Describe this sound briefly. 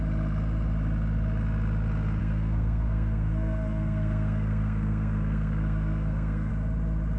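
John Deere 240 skid steer's three-cylinder diesel engine running steadily.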